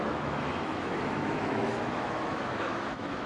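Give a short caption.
Road traffic passing close by.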